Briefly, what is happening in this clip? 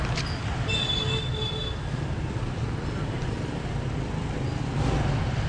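Outdoor street ambience: a steady low rumble with distant motorbike traffic.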